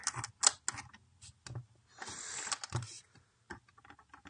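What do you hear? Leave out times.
Close-up handling of small plastic parts and rubber bands: irregular clicks and taps.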